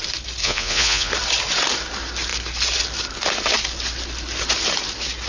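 Plastic bubble wrap crinkling and rustling as it is unwrapped by hand from a glass wind-chime piece, with sharp crackles scattered throughout.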